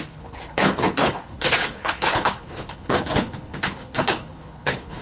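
A plastic jug packed with coins being pulled and torn open by hand. Irregular crackles and clinks come from the plastic and from the coins shifting inside.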